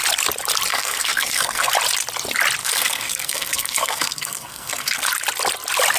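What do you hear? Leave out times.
A knife and a metal spoon working a ripe papaya on a wooden chopping block: wet scraping and slicing, with sharp knocks of the blade on the wood.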